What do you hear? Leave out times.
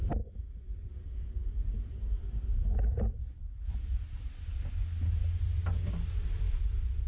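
A steady low rumble.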